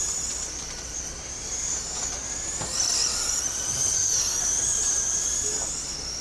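Radio-controlled race cars running laps: a high, wavering motor whine that rises and falls in pitch as the cars speed up and slow down, swelling as they pass.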